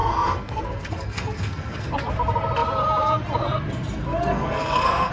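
Chickens clucking, with drawn-out calls near the start, a longer one about two to three seconds in, and another near the end.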